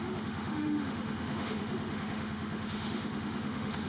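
A steady low mechanical drone, like an engine idling, with an even pulsing beat. A short squeak sounds about a second in, and a few light clicks or rustles.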